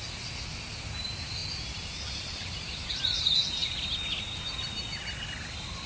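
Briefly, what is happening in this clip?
Outdoor ambience.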